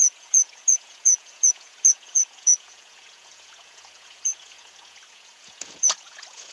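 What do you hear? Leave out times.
Common kingfisher calling.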